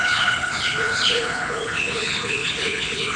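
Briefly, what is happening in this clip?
Birds chirping and calling.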